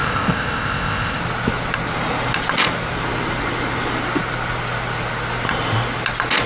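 Camera shutter firing twice, about four seconds apart, each exposure a short double click, taking successive frames of a macro focus stack. A faint steady hum lies under it.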